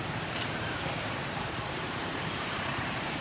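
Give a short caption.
Steady outdoor background noise.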